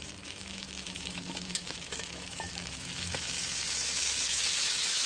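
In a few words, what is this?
frying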